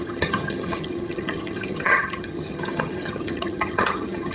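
Canned peach slices dropped by hand into melted butter in a stainless steel saucepan: a few wet plops and light clicks against the pot, the loudest about two seconds in, over a steady low hum.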